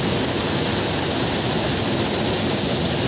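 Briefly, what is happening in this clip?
Steady, even rushing noise with a faint high hiss above it and no distinct events.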